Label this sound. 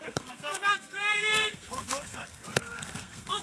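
football players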